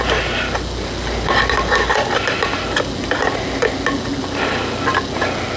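Can opener blade of a Leatherman Rebar multi-tool levering its way around the lid of a steel food can: a series of irregular sharp clicks and ticks as the blade bites through the tin. They come thickest between about one and two and a half seconds in.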